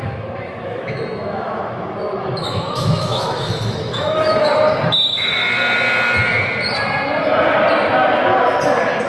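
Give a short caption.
Basketballs bouncing on a hardwood gym floor, with players' and spectators' voices echoing in a large hall.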